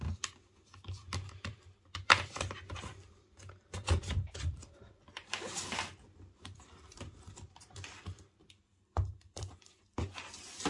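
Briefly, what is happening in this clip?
Snap-in clips of a Dell Latitude 5290 2-in-1's screen panel clicking loose one after another as a pry tool is worked around its edge, with irregular clicks and scrapes.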